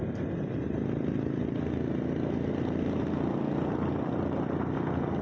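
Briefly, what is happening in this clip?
Motorcycle engine running steadily under way, with a dense rushing noise from riding.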